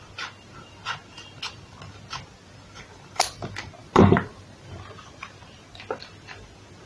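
Scattered light taps and rustles of a glitter craft sheet and cardboard pieces being handled on a wooden tabletop, with a sharp click about three and a half seconds in and a louder thump just after four seconds.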